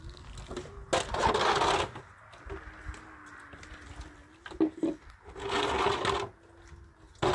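Water poured from a plastic jug into a plastic basin, splashing in two pours of about a second each, with a few sharp knocks of plastic and metal containers being handled.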